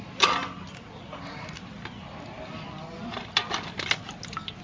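Raw blue crabs being cleaned with kitchen scissors and by hand: a loud crunch of shell about half a second in, then a quick run of short snips and clicks near the end, over a steady low hum.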